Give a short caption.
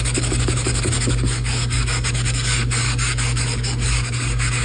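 Tissue rubbed back and forth over a graphite pencil drawing on paper to blend the shading: a steady, dry rubbing made of many quick, closely spaced strokes.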